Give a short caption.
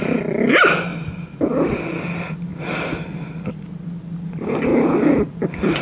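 Puppy growling in short rough bouts while chewing and tugging at a leash.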